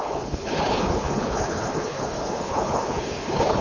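Concept2 rowing machine's air-resistance flywheel whooshing as it is rowed at an easy pace, the air noise swelling from about a second in and easing off near the end.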